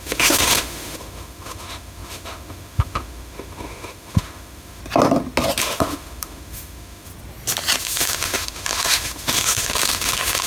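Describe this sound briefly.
Hands opening a small taped cardboard box: cardboard flaps scraping and tape tearing loose, with a couple of sharp snaps.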